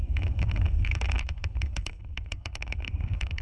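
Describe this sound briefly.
Cabin noise of a Boeing 737 airliner landing: a steady low rumble of the engines and airflow on final approach.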